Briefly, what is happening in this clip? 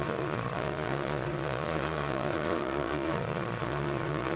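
Arctic Cat Wildcat Trail side-by-side's engine running at a steady speed as it drives through a road tunnel, with an even drone that holds one pitch.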